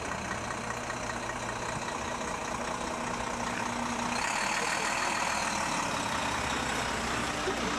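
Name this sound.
fire truck siren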